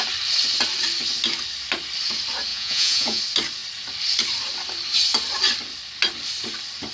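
Masala paste and ground spices sizzling in mustard oil with a splash of water in a kadhai on low flame, being stirred with a spatula that scrapes and clicks against the pan about once a second.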